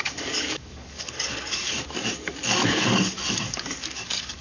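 Rubber serpentine belt rubbing and scraping as it is worked by hand around the engine's pulleys. The rustling is uneven and gets louder for a moment a little past halfway.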